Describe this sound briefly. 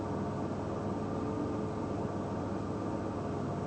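A motor running steadily.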